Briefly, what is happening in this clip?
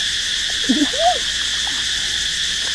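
Steady chorus of insects, with scattered short frog calls throughout.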